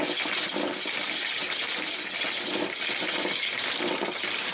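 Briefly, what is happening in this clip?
Plastic double film-processing spiral turned by its centre knob as 16 mm film is wound into its grooves: a dense, rapid clicking and rasping of film and plastic, stopping briefly a few times between turns.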